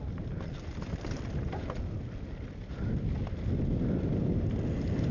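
Wind buffeting a helmet-mounted camera's microphone over the rumble of mountain bike tyres on a rocky dirt trail, with a few short clicks and rattles from the bike early on. The rushing noise gets louder about three seconds in.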